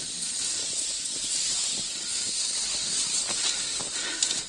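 A steady hiss of a loaded fishing sled's runners being dragged over snow, with a few short crunches near the end.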